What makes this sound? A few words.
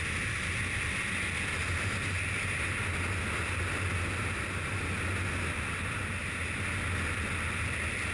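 wind noise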